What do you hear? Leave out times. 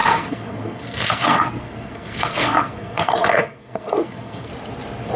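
A serrated knife cutting crisp lettuce on a wooden cutting board.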